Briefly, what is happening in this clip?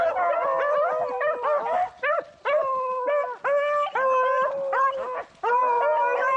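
A pack of beagles baying on a rabbit's scent trail: many overlapping howling voices.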